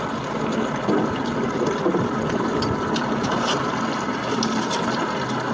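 Steady rushing, watery background noise with a faint constant hum under it and a few faint clicks.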